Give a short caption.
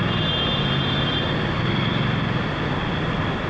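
Motorcycle engines running steadily in slow city traffic, heard from the rider's own bike, with a low steady engine note under road and traffic noise.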